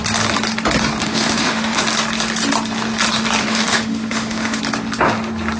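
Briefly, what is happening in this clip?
Crinkly foil chip bag rustling and crackling as a hand rummages inside it.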